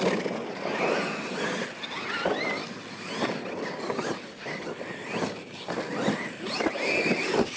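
Losi LMT radio-controlled monster trucks racing on dirt: their brushless electric motors whine, rising and falling in pitch as the drivers work the throttle, over tyre and gravel noise, with a few sharp knocks of the trucks landing and hitting bumps.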